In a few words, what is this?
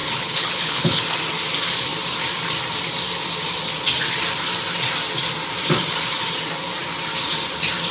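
water tap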